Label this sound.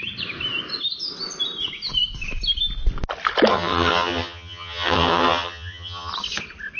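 paddle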